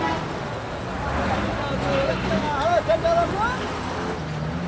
Shaheed Minar, Maidan, Esplanade, Kolkata, West Bengal, Inde - Calcutta - Nehru road
Calcutta - Près de Nehru road
Ambiance urbaine